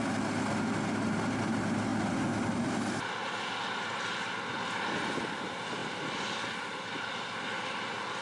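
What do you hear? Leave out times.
Claas Lexion combine harvester and a tractor running steadily, a dense machine drone, while the combine unloads grain into the tractor's trailer and spreads chopped straw.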